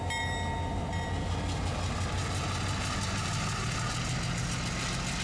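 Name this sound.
locomotive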